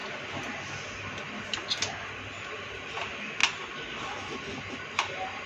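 Handling noise from a tower speaker's opened plastic control panel and its wiring: a few scattered small clicks and taps of plastic connectors and panel, the sharpest about three and a half seconds in, over steady room noise.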